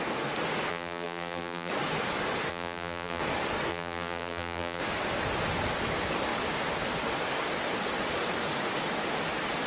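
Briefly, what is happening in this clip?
Steady rush of a shallow, rocky river running over stones and small cascades.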